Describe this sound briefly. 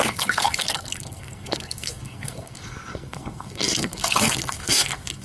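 A puppy splashing and sloshing water in a plastic kiddie pool with her muzzle, as she blows bubbles and snaps at them, in irregular bursts.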